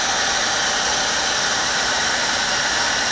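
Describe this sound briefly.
Ryobi electric heat gun running steadily: an even fan hiss with a high whine, warming a rubber trunk seal to soften it.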